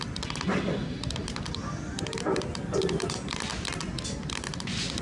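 Long fingernails tapping on a hard, polished tabletop: many quick, irregular sharp clicks.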